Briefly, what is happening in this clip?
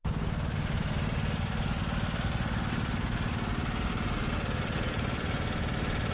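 A small engine running steadily and loudly, with a fast, even pulse.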